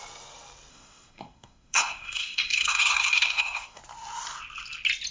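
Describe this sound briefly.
A liquid-filled rubber balloon being squeezed, its contents squirting and sputtering out through the stretched neck with a high, steady squeal.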